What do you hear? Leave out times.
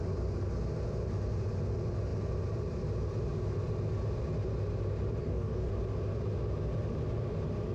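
The A-10 Thunderbolt II's two General Electric TF34 turbofan engines running steadily, heard inside the cockpit as an unchanging drone with a faint steady whine.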